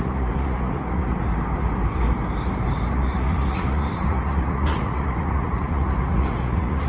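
Crickets chirping steadily, about three chirps a second, over a low, steady rumble, with a few sharp clicks now and then.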